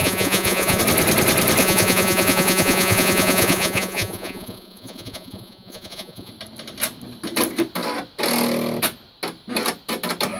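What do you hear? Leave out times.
Brother PR1050X multi-needle embroidery machine stitching lettering into felt, a fast even needle rhythm.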